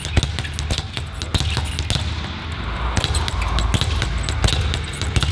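Leather speed bag being punched, a rapid run of sharp knocks, several a second, as the bag rebounds off its overhead platform board, with a brief break near the middle.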